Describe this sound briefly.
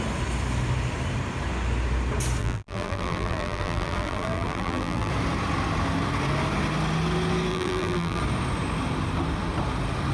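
Street traffic with buses passing: bus engines running and road noise, broken by two brief dropouts.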